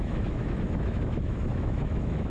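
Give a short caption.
Steady rush of wind buffeting a camera microphone while riding a mountain bike.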